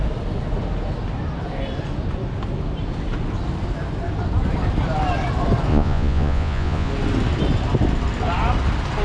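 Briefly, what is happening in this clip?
Street traffic noise: motor vehicles on a cobblestone street.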